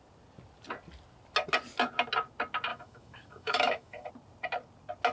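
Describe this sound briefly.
Irregular light clicks and knocks of hands working at a snowblower's fuel shut-off valve, turning the fuel back on.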